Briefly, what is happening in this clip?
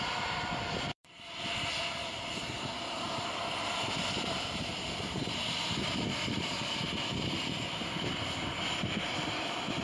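Boeing 737-800's jet engines running at low power as the airliner rolls out and taxis after landing.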